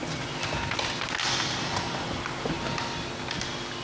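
Paper ballots and envelopes being handled at a wooden ballot box: scattered light clicks and paper rustles, with one sharper knock or snap about one and a half seconds in.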